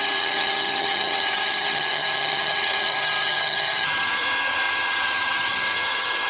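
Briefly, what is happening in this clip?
Angle grinder clamped to a bench, running with a sanding disc as a steel knife blank cut from an old saw blade is ground against it, a steady high whine.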